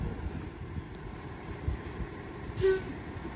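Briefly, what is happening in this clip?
Heil PT1000 rear-loader garbage truck on a Freightliner chassis running steadily while bags are thrown into its rear hopper.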